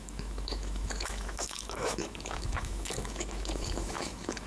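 Close-miked chewing of a mouthful of saucy stir-fried noodles: irregular wet clicks and crackles from the mouth as she eats.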